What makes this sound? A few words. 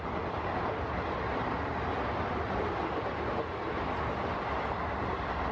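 train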